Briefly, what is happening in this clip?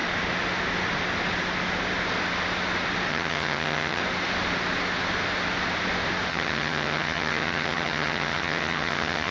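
Steady rushing wind noise of air streaming past an FPV model glider's onboard camera in flight, with a faint steady low hum underneath.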